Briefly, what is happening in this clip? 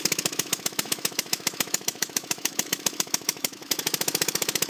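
Two-stroke Evinrude engine of a circa-1920 Merry Garden Auto Cultivator running, a fast, even train of firing pops that grows louder and quieter in several long swells.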